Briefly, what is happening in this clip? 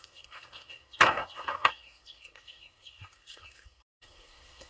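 Dry firewood sticks knocking and clattering as they are picked up from a woodpile.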